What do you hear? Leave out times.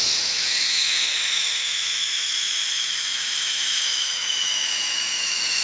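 F-16 fighter jets' turbofan engines whining at taxi power, with several steady shrill tones over a hiss.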